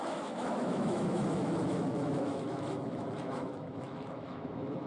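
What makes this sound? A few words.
jet engine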